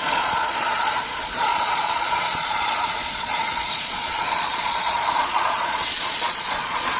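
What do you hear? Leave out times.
iYeah CUT55 plasma cutter's torch cutting 3/16-inch (4.8 mm) steel plate by hand.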